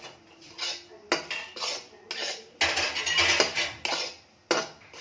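A spatula scrapes and stirs dry gram flour (besan) around a metal kadhai in repeated strokes, about two a second, with one longer, louder scrape about two and a half seconds in. The flour is being dry-roasted with no oil in the pan.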